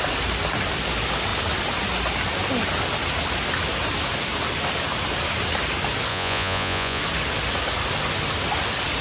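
Shallow stream of muddy water rushing over a rocky bed, a steady even rushing.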